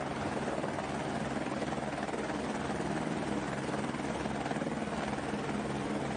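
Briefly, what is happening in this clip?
Turbine helicopter hovering in and landing on a pad, its main rotor and engine running loudly and steadily with a low, even hum.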